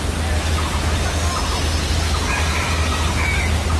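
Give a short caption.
Low, steady drone of an approaching diesel locomotive, with short bird calls scattered over it.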